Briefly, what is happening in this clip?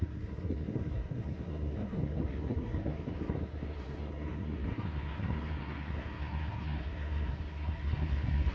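Distant jet engines of a cargo airliner rumbling as it accelerates along the runway, with a faint steady whine over the rumble.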